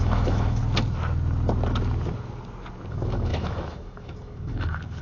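Ford Ranger Raptor pickup engine running at low revs as the truck crawls over rock, with stones cracking and crunching under the tyres. The engine drops away sharply about two seconds in as the truck pulls away, and the scattered cracks of stone carry on.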